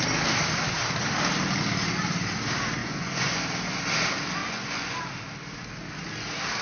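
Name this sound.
traffic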